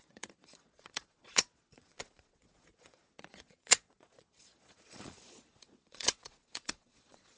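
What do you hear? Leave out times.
Sharp metallic clicks and clacks from a Barrett MRAD bolt-action rifle as a loaded magazine is seated and the bolt is worked to chamber a .300 PRC round.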